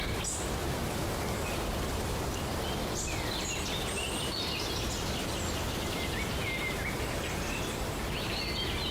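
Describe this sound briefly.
Woodland ambience: scattered birdsong of short chirps and brief warbled phrases, with a few sharp high ticks, over a steady low background hiss.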